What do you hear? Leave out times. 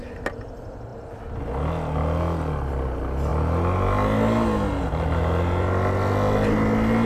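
Yamaha Fazer 250's single-cylinder four-stroke engine pulling away.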